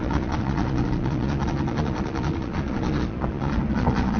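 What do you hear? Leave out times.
Bristles of a small flat paintbrush scrubbing and dabbing acrylic paint onto canvas in many quick short strokes, over a steady low background hum.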